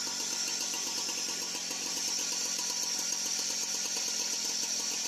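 Small engine of a homemade garden tractor running steadily, with a fast, even firing rhythm.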